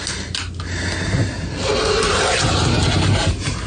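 Rotary cutter blade rolling through folded fabric along a ruler onto a cutting mat: a soft scraping cut that builds about a second in and fades just before the end, with a couple of light clicks near the start.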